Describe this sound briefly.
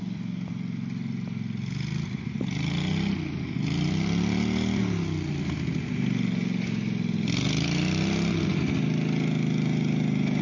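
Husqvarna riding mower's 18 hp Kawasaki V-twin engine running as the mower is driven around.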